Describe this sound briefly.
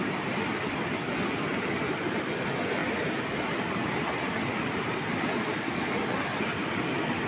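Floodwater pouring through a breach in an earthen embankment: a steady, loud rushing of churning water.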